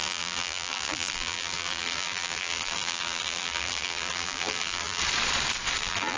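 Freshly added sliced onions sizzling in hot oil in a nonstick frying pan, with a steady hiss, while a wooden spatula turns them.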